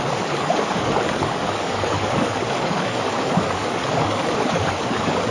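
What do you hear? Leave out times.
Mountain stream rushing over rocks, a steady rush of water.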